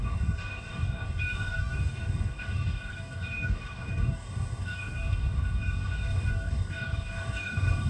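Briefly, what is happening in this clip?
Shay geared steam locomotive working hard with a passenger train, its rapid exhaust chuffing over a low rumble, with a steady high-pitched ringing tone running through it.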